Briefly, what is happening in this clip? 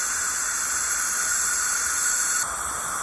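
High-speed dental handpiece (drill) running on a molar, a steady high-pitched whine with hissing air and water spray, used to shape the endocrown restoration.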